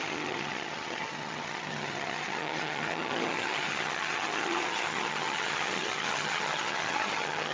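Several Tri-ang Hornby OO gauge model trains running together: a steady whirr of the locomotives' electric motors with the running noise of metal wheels on the track.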